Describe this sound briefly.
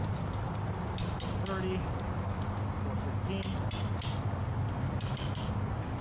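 Steady high drone of crickets, with repeated sharp clicks in pairs and threes from a hand-crank winch's ratchet as the tower's pull cable is wound in under load.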